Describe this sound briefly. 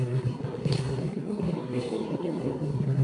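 A steady low motor-like rumble that swells and fades, with a few faint clicks of eating by hand.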